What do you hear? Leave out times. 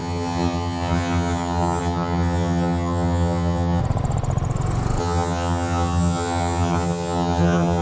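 Yamaha sport motorcycle engine pulling away from a standstill and accelerating hard through the gears to highway speed, the engine note rising and dropping with each shift. Wind noise builds as the speed climbs.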